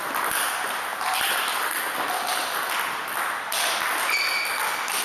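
Table tennis rally: a celluloid ball clicking off paddles and the table in short sharp strokes over a steady background of hall noise.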